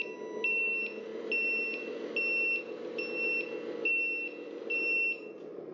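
LESU 1/14 MAN TGS RC dump truck's sound module sounding its reversing warning: seven even, high beeps a little faster than one a second, the sign that the truck is backing up. Under them runs the module's steady imitation diesel engine sound.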